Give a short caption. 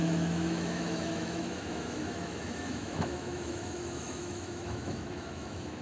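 Liebherr R9200 hydraulic mining excavator's diesel power and hydraulics working as it swings and moves its bucket.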